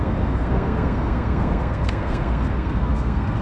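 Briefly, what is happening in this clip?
Steady rumble of road traffic.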